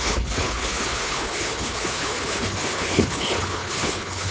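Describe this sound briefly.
Crumpled packing paper rustling and crinkling as hands dig through a cardboard box, with a few sharp knocks.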